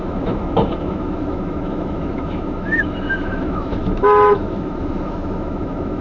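A short vehicle horn toot of about half a second, roughly four seconds in, over a steady low hum of driving noise.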